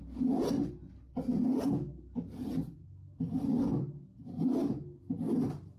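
A spoke shave cutting along the corner of a piece of oak, about six scraping strokes roughly one a second, each taking a thin, wispy shaving as the edge is rounded over.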